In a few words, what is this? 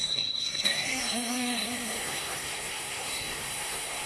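steam locomotive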